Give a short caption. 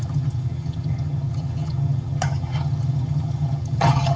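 Chicken soup simmering in a stainless steel pot over a steady low hum. A metal ladle and spoon clink against the pot a few times.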